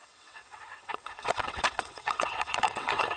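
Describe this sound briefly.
Tandem paragliding touchdown on stony grass.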